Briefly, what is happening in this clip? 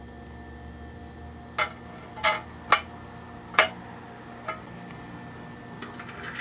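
Small hard clicks of a binding post's metal and plastic parts being handled and fitted onto a metal chassis plate.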